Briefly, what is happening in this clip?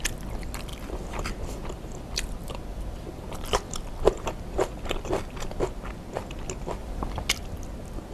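Close-miked chewing of rosé-sauce seafood pasta with Chinese glass noodles: a steady run of wet, sticky mouth clicks and smacks.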